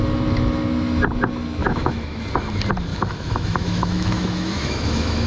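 Yamaha WaveRunner jet ski engine running at speed. Its pitch drops about one and a half seconds in and climbs again about a second before the end, with a string of sharp water slaps and splashes in between over a low wind rumble.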